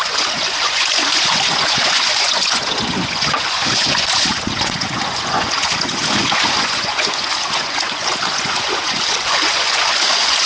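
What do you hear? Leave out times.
Water rushing and splashing along the hulls of a small sailing trimaran under way.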